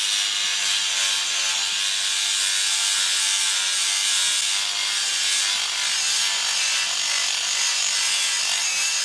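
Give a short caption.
Worx battery-powered angle grinder with a 115 mm poly abrasive disc running against a rusty iron gate rail, stripping rust and flaking paint.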